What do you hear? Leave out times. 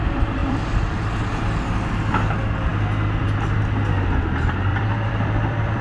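Small crawler bulldozer's diesel engine running steadily under load as it pushes dirt, with a fine rapid clatter from its steel tracks.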